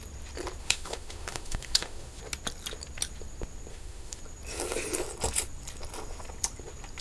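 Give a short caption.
Close-miked chewing and mouth sounds of a person eating rice and curry by hand: a steady run of wet smacks and clicks, with a denser, louder stretch late on.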